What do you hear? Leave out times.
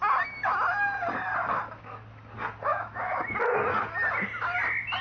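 Rubber squeaky duck squeaking over and over as a golden retriever chews and squeezes it.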